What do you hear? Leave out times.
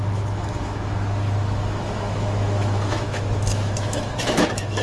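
Soda cans and plastic bottles being handled and set onto store shelving, with scattered knocks and rattles.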